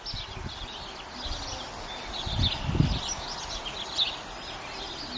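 Small songbirds chirping, a steady scatter of short high notes, with a couple of low bumps about two and a half seconds in.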